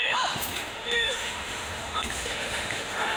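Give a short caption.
Sneaker squeaks on a wooden gym floor and sharp knocks and a thud from a sports chanbara bout, over the general hubbub of voices in a large hall.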